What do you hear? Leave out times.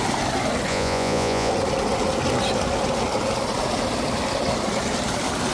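Water from a 10 HP solar tube well gushing steadily out of its 5-inch discharge pipe and splashing into a masonry collecting tank.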